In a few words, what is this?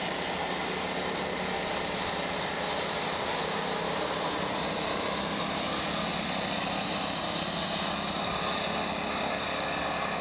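go-kart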